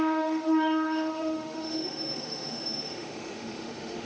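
Mumbai suburban electric local train's horn holding one long note as the train pulls in alongside the platform, cutting off about two seconds in. A thin, high, steady squeal follows for about a second over the rumble of the train.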